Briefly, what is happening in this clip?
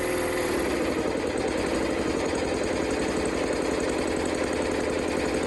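Petrol engine of a Shark EZ 1035 engine-driven air compressor running just after starting.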